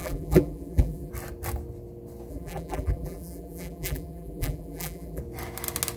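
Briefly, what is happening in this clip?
Chef's knife cutting a raw butternut squash in half on a wooden cutting board: irregular knocks and thuds as the blade works through the hard squash.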